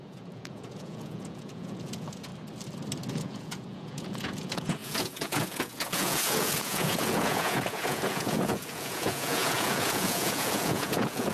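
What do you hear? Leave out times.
Tornado wind and rain battering a car, heard from inside.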